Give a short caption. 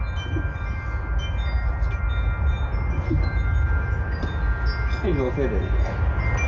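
Light chime-like ringing: clear tones at several pitches overlapping and dying away slowly, over a steady low rumble.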